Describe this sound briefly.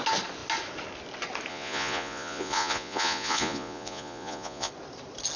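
Hand ratchet clicking on an extension and spark plug socket as a new spark plug is snugged down: a few scattered clicks and knocks.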